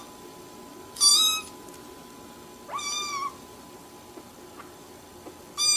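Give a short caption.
Domestic cats meowing in a series of short calls. First come several gliding calls.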